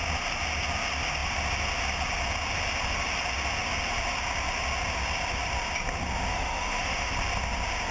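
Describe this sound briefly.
Light aircraft's engine running throttled back under steady wind rush over the wing-mounted camera as it flares low over the runway.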